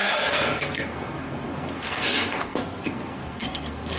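A loud metal clank at the very start that rings and fades over about a second, then a few light metal clicks and taps. These are a valve spring and a valve spring compressor tool being set onto a cylinder head.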